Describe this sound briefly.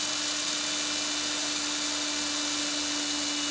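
Electric drill running steadily with a rubber polishing wheel in its chuck, a brass plate from a spirit level held against the spinning wheel to polish it. The whine stays even.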